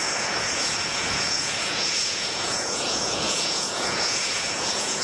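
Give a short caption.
nEUROn stealth drone's Adour turbofan jet engine running steadily as the aircraft rolls along the runway: a broad rush with a steady high whine on top.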